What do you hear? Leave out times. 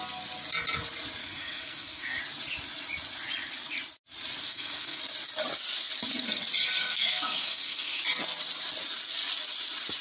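Onion, green chilli and tomato masala frying and sizzling in ghee in a large metal pot, stirred with a steel ladle. The sizzle grows louder in stretches as the mixture is stirred.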